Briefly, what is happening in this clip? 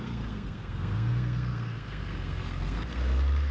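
Nissan GQ Patrol's turbo TD42 diesel engine labouring up a rutted climb, held at steady revs in stretches.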